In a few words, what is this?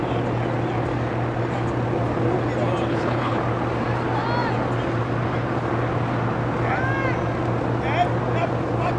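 crowd voices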